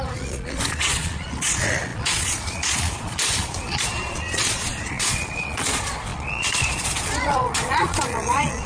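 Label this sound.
footsteps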